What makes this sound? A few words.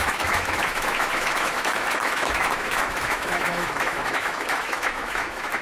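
applause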